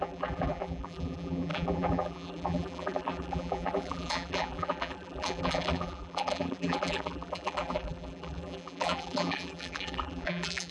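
Irregular metallic clinks and clicks of a steel spanner working the fuel-line union under a tractor's fuel tank, with low wind rumble on the microphone.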